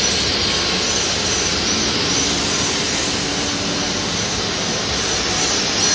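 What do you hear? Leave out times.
Filament extrusion line machinery running: a steady rushing hiss over a low motor hum.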